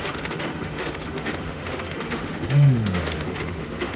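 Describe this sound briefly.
Mahjong tiles clicking and clacking on an automatic mahjong table's felt top as players draw and discard, a steady run of small clicks.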